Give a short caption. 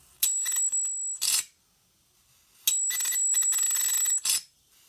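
A high-voltage generator driving a fluorescent tube, switched on in about ten short bursts. Each burst is a steady high-pitched whine with crackling from the arcing.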